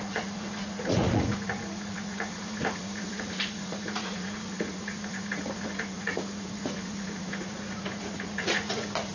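Overcharged alkaline D-cell batteries crackling and popping irregularly as they heat and vent, over a steady hum. The loudest crackles come around a second in and near the end.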